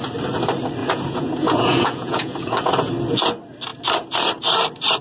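Cordless drill driver with a socket extension running against a bolt on a rooftop unit's sheet-metal panel, with scattered clicks. Near the end the drill gives four short trigger bursts.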